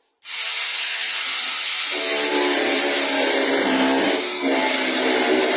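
Small handheld power saw switching on abruptly and running steadily as it cuts into a thin board, a high-pitched whine over a lower hum that sets in about one and a half seconds in.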